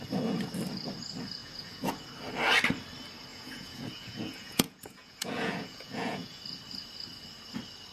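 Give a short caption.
Stainless steel Victorinox SwissTool multi-tools being handled: knocks, scrapes and rustles as the pliers and handles are moved and set down on a mat.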